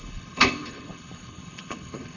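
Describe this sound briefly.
Steady high-pitched chorus of insects trilling.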